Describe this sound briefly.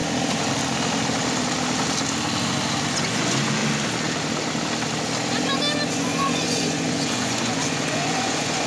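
Takeuchi TB125 mini excavator's diesel engine running while the boom and bucket dig, its pitch shifting as the hydraulics take load.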